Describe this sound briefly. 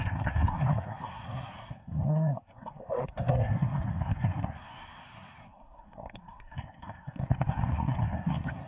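Scuba diver breathing through a regulator underwater.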